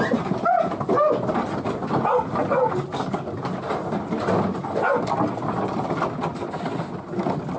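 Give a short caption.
Working sheepdog barking repeatedly at sheep in a race.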